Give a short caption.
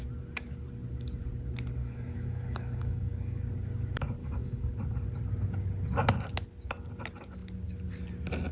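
Small clicks and scrapes of a metal pry tool and fingers working on an iPhone's internal parts, scattered irregularly over a steady low hum.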